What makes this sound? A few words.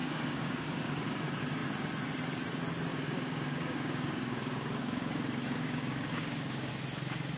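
engine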